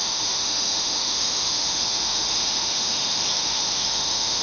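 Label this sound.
insects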